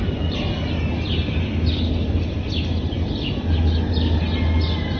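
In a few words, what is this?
birds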